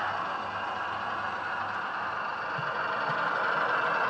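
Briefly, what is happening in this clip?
LokSound 3 sound decoder in a Bachmann OO gauge Cravens Class 105 DMU model playing recorded diesel railcar engine sound through the model's small speaker as it runs along the track.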